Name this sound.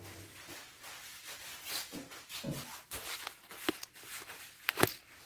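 handling noise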